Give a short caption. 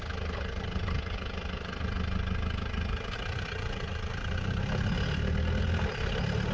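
M1163 Growler's engine pulling under load as the vehicle climbs a loose dirt slope.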